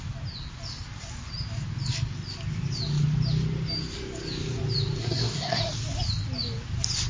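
A bird calling steadily, a regular series of short, falling chirps about two a second, over a low rumble.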